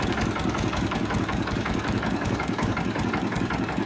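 Sugarcane juice crusher running with a steady, rhythmic mechanical beat of several pulses a second while cane is pressed through its rollers.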